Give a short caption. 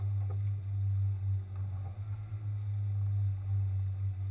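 Small outboard motor on a fishing boat running steadily: a constant low drone.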